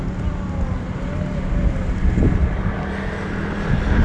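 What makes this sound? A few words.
engine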